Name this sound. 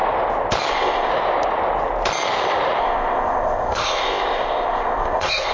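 pistol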